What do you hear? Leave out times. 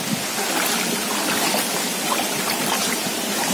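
Water trickling and splashing as water is poured out of a clay cooking pot into a shallow stream.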